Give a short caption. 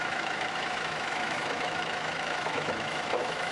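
JCB 3CX backhoe loader's diesel engine running steadily while its hydraulics are worked, with a few short knocks.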